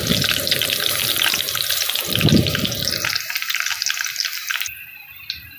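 Sliced garlic frying in hot oil in a metal wok, a dense crackling sizzle, with a low thump about two and a half seconds in. The sizzle drops away abruptly about four and a half seconds in, leaving a much fainter sound.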